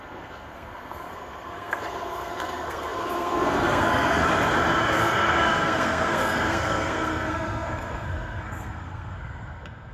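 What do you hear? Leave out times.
An electric multiple-unit train passing on the adjacent track.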